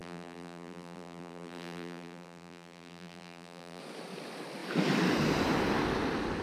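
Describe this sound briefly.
Rough sea.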